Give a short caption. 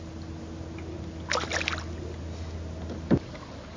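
A small hooked bass splashing at the water's surface beside a kayak.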